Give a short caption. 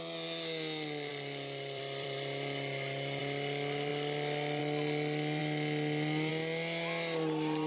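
Portable fire pump's petrol engine revving up and held at a high, steady pitch under full load while it drives water through the hoses.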